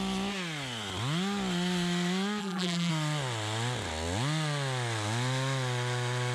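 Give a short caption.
Top-handle two-stroke chainsaw cutting through an Arizona cypress trunk.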